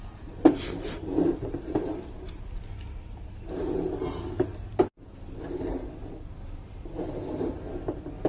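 Wire-mesh spider strainer scraping against the rim and sides of a metal pot as scoops of parboiled basmati rice are tipped out, in four or five spells. There is a sharp knock of metal on metal about a second in.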